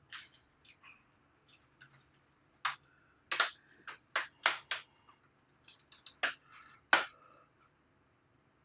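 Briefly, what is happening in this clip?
Plastic clips of a Dell Inspiron 7559 laptop's screen bezel cracking and popping loose as the faceplate is pried off with a pick. The sharp cracks come singly.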